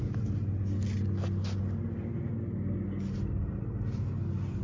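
Steady low hum of an engine running, with a few small clicks and rustles over it.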